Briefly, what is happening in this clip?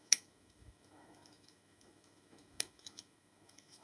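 A few small, sharp metallic clicks and taps of an antique Ansonia clock movement's brass plates and wheels being handled during reassembly.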